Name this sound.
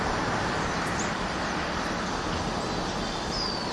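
traffic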